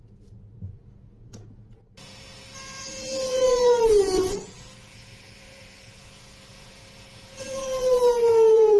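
Jeweller's electric rotary handpiece whining at high speed as its small bur cuts the stone-seat holes in a metal ring. It starts after a couple of quiet seconds, and its pitch sags twice while it is loud, with a quieter steady whine in between.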